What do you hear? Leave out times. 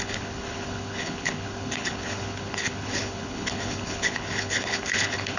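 A thin pointed tool scraping and chipping pressed eyeshadow out of the pans of a plastic palette, in quick runs of scratchy clicks. Three louder flurries stand out.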